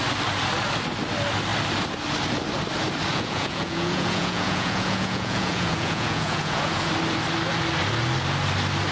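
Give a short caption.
Steady road traffic noise with wind on the microphone.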